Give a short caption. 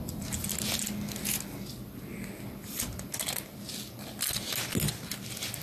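Small hard plastic parts of a Beyblade Burst spinning top clicking and knocking as they are handled and fitted together.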